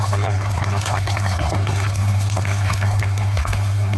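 Thick tomato curry sauce bubbling at a simmer in a stainless-steel pot, with many small scattered pops over a steady low hum; a wooden spoon begins stirring it near the end.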